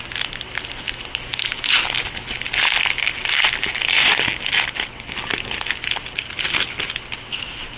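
Foil wrapper of a 2010 Score football card rack pack being torn open and crinkled by hand: a run of sharp crackles, with a louder stretch of tearing about three to four seconds in.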